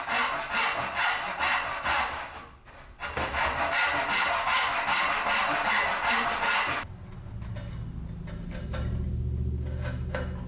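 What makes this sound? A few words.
handsaw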